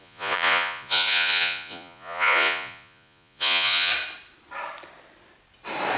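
Metal cutlery clinking and scraping against a white dinner plate as a fork and knife are picked up and laid on it. There are about five short clatters, some with a brief metallic ring.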